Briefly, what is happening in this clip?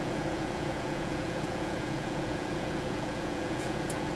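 Steady low hum and hiss of background noise, with a few faint clicks of small plastic toy pieces being fitted in place.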